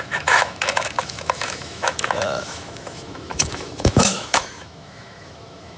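Steel AK-pattern magazine being worked in the magazine well of a Zastava M92 PAP: a quick run of small metallic clicks, then a few heavier knocks about four seconds in.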